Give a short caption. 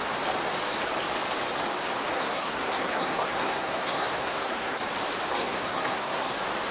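Heavy rain falling steadily: a dense, even hiss with many scattered sharp ticks of individual drops.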